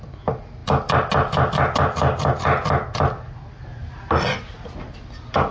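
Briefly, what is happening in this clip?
Cleaver chopping red onions on a thick round wooden chopping block.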